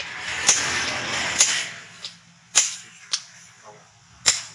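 Hand hammer striking red-hot leaf-spring steel on a steel anvil while forging a knife blank: four sharp metallic blows at an uneven pace with a couple of lighter taps between, over a hiss in the first two seconds.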